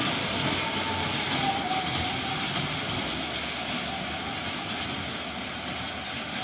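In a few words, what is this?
roller coaster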